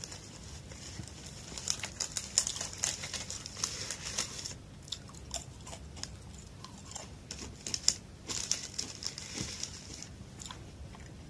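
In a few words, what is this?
chewing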